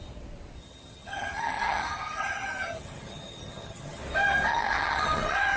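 A rooster crowing twice, once about a second in and again near the end; the second crow is louder.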